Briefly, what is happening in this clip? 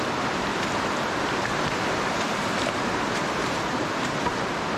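Shallow river water rushing steadily over a rocky streambed.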